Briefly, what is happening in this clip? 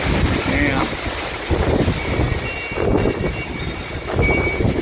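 Strong storm wind gusting through trees and buffeting the microphone, coming in after a brief silence.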